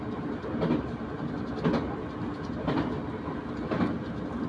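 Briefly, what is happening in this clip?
A diesel railcar running at speed, heard from inside the car: a steady rumble and hum.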